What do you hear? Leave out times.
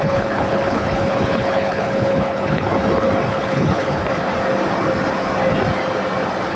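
Yamaha MT-15 V2's 155 cc single-cylinder engine cruising in sixth gear.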